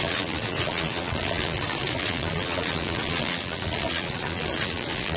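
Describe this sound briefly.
PVC insulation tape packing machine running: a steady hiss-like machine noise with a faint high whine.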